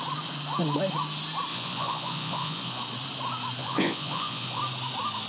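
White-breasted waterhen calling from the grass: a long, even run of short hooting notes that rise and fall, about three a second.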